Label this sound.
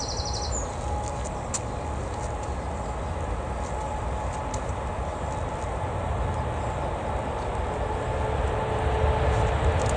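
jet airliner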